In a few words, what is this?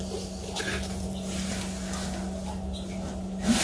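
breath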